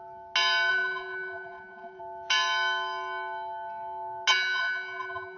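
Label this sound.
church bell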